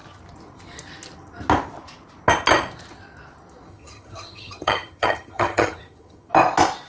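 Ceramic bowls, a baking dish and a china plate knocking and clinking on a stone countertop, with a spatula tapping against a bowl: about ten sharp knocks in irregular bursts, the loudest about two and a half and six and a half seconds in.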